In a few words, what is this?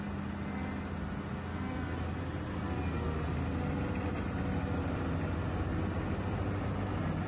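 dumper engine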